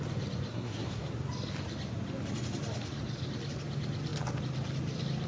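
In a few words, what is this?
animal calls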